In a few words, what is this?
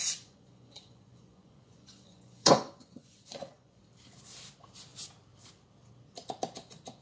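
spray can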